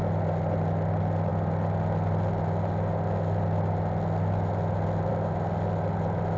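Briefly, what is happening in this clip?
Flight Design CTSW light aircraft's Rotax 912 four-cylinder engine and propeller running steadily in flight, heard from inside the cockpit as a continuous low drone.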